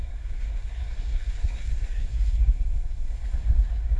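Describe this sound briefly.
Muffled low rumble of water moving past an underwater camera housing.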